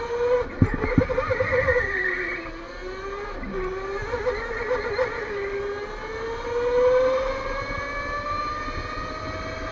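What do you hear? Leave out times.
Electric go-kart motor whining, its pitch rising and falling again and again as the kart speeds up and slows down around the track. A few sharp knocks.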